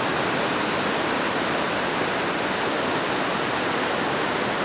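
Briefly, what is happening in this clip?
Steady, unbroken rush of the Niagara River's white-water rapids, heard through a 1980s VHS camcorder's built-in microphone.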